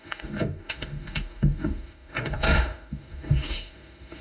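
Interior door being opened by its lever handle: latch clicks, a sharp knock about two and a half seconds in, and a brief high squeak soon after.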